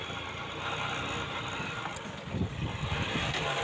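Motorcycle running while being ridden along a rough dirt track, with bursts of low rumble about two and a half seconds in.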